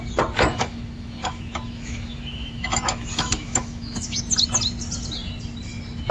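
Sharp metal clicks and clinks as the pin and clutch parts of a Wheel Horse garden tractor's belt drive are fitted back by hand, with a louder knock near the end. Small birds chirp quickly in the middle, over a faint steady hum.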